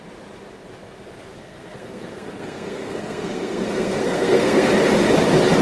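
EMD G16 diesel locomotive with its 16-cylinder two-stroke engine approaching and passing close by, the engine rumble and wheel noise on the rails growing steadily louder and loudest about four and a half seconds in as the locomotive goes by.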